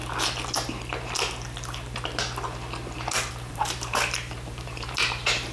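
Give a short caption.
Close-miked eating of braised oxtail by hand: chewing and biting meat off the bone, with many short wet smacks and clicks scattered throughout.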